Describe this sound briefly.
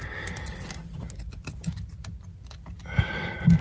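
Small metal hand tools clinking and scraping against metal while they are handled at the pump. The clicks are scattered and light.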